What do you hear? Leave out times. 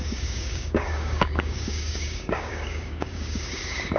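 Inflatable unicorn pool float being inflated: air rushes in about a dozen uneven strokes, each broken off by a short gap and a click.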